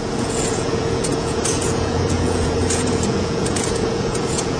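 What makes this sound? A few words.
room tone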